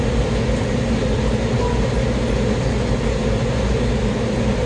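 Steady low hum and even hiss of room background noise, with no distinct events.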